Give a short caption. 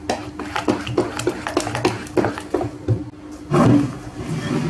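A plastic spatula stirring thick semolina-and-milk batter in a stainless steel bowl, with soft wet squishing.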